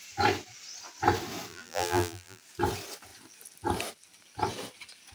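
Sow grunting in a steady rhythm, about eight short grunts evenly spaced a little under a second apart, while her piglets suckle: the rhythmic nursing grunts a sow makes during suckling.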